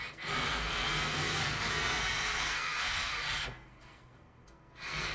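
Battery drill-driver fitted with a 10 mm bit, boring a shallow counterbore into MDF so a screw head will sit hidden. The motor runs for about three seconds, stops, then starts again near the end for the next hole.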